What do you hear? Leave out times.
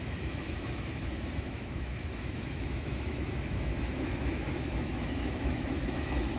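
Freight train cars rolling across a steel bridge overhead: a steady low rumble with wheel clatter and a few faint, brief wheel squeals.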